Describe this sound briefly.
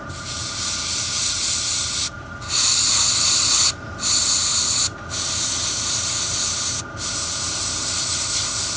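Airbrush spraying paint as a light mist, its air hiss cutting off and restarting many times in brief gaps between passes.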